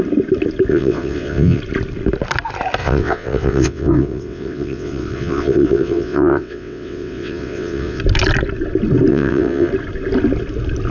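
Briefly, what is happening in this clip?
Muffled underwater water noise as picked up by a submerged GoPro Hero 9: a steady low gurgling wash.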